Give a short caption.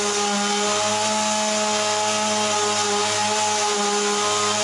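Stihl MS 170 two-stroke chainsaw running at a steady high throttle, driving a belt-driven gouger attachment that digs out wood.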